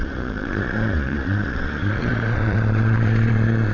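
Jet ski engine running as the craft gets under way, growing louder. Its pitch wavers at first, then settles into a steady note about two seconds in, with a rushing hiss of water and wind.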